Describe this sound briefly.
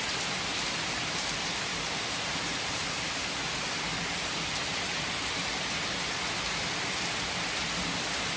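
Steady rain falling, an even hiss with a few distinct drops standing out now and then.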